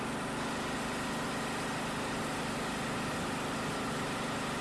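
A small engine running steadily at one constant speed, a loud continuous drone that does not change.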